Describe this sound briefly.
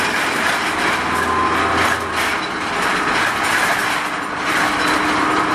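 Mitsubishi Fuso Rosa minibus running, heard from inside the cabin: a steady diesel engine hum with road noise.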